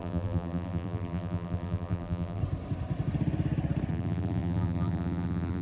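A small engine running with a fast, even firing beat, steadier and louder from about three seconds in.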